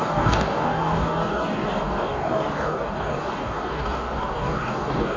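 Steady road and engine noise inside a moving car's cabin, a low rumble with a faint engine hum, and a brief click less than half a second in.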